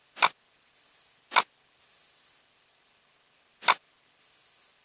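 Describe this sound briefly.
Computer mouse clicks.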